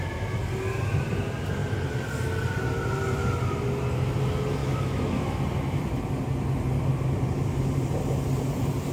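Tokyo Metro 7000 series train's Hitachi IGBT VVVF inverter and traction motors whining under power, several tones sliding in pitch and then fading out about four seconds in. A steady low rumble of the train running on the rails continues, heard from inside the car.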